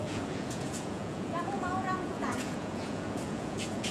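Steady, loud supermarket background noise with a low rumble, with faint voices about halfway through.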